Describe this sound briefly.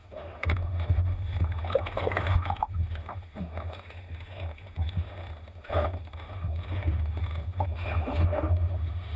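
Water noise picked up by a camera at or just under the surface: splashing and rushing water with a low rumble, swelling and fading in surges, as a diver grapples with a speared wahoo. Scattered knocks and scrapes run through it.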